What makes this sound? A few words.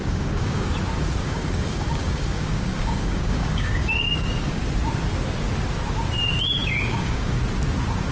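chirps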